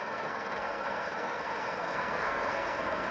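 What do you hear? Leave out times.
The diesel engine of a 1965 RCL Routemaster double-decker bus, converted to run on vegetable oil, idling steadily with a fast, even chug.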